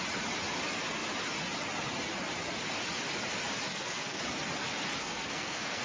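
Muddy flash-flood torrent rushing past, a loud, steady noise of churning water.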